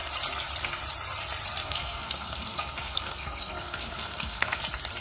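Rose water with saffron sizzling and bubbling in hot melted butter and oil in a pot, stirred with a wooden spoon: a steady hiss with many small crackles.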